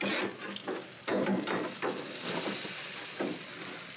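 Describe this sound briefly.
A hot smoked brisket sizzling as it is slid off a smoker's metal grate with a steel spatula and tongs.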